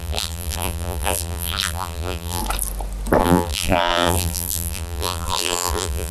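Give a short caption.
Close-miked chewing and biting of breaded chicken cordon bleu in cheese sauce.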